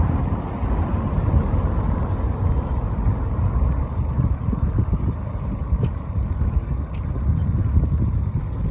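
Wind buffeting the microphone of a moving bicycle, a dense, fluctuating low rumble, over the noise of road traffic passing alongside.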